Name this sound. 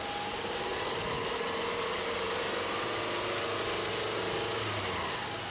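car engine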